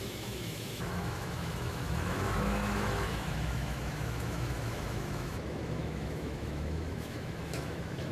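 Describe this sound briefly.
Minced pork with onion, carrot and tomato sizzling in a stainless steel pot as a metal spoon stirs it, the spoon clinking against the pot now and then.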